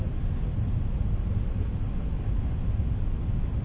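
Steady low rumble of an airliner heard from inside the cabin on the landing approach: jet engine and airflow noise.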